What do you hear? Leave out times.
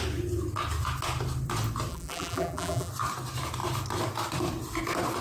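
Irregular light clicks and taps as a plastic yogurt pot is emptied into a glass mixing bowl of beaten eggs, with a steady low hum beneath.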